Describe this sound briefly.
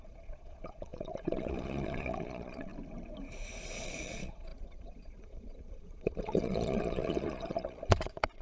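Scuba diver breathing through a regulator underwater.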